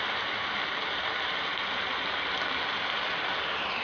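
Green papaya and pork belly stir-fry sizzling steadily in a pan: an even frying hiss.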